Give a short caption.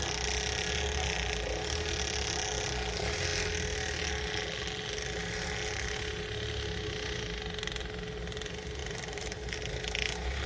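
Miniature motorised rotary scrubber with a spinning pad, running steadily as it scrubs foamy shampoo into a tiny carpet.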